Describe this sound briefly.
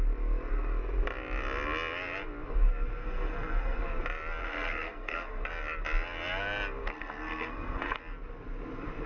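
Two-stroke Greeves Hawkstone scrambler engine under way, its revs rising and falling as it rides a rough grass track, with a low rumble of wind buffeting the bike-mounted microphone.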